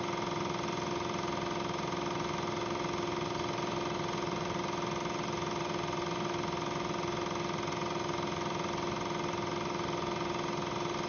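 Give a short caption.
Film projector running: a loud, unchanging mechanical hum with several steady tones that never varies.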